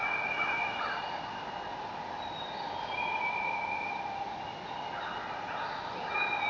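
Nature-sound recording played by the mushroom lamp: birds calling in long, steady whistled notes at several different pitches over a continuous hiss.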